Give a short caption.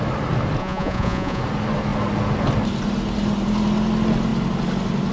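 A car driving on a road, heard from inside the cabin: a steady engine hum over road and wind noise, the engine note stepping to a new pitch a few times.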